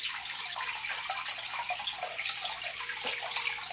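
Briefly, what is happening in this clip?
Steady running water from a small filter-fed waterfall pouring into a pond, with a faint steady hum under it.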